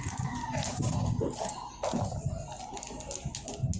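Clear plastic bag crinkling and clicking in short bursts as it is handled. Chickens cluck in the background.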